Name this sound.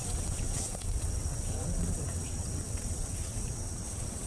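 insects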